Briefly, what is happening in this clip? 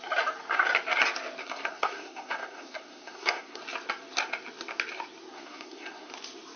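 Plastic spatula stirring and scraping foamy slime (glue, foaming soap and activator) around an enamel bowl, with irregular scrapes and clicks of the spatula against the bowl as the mix thickens into slime.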